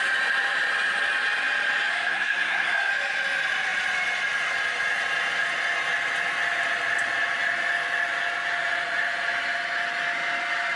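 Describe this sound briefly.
Piko H0 'Ludmilla' model diesel locomotive running, its sound decoder playing a steady diesel engine drone through a small speaker, with a whining tone on top.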